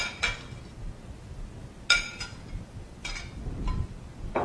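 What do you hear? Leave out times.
Kitchen utensils and dishes clinking and knocking during food preparation: a string of irregular sharp clinks, a few of them ringing briefly.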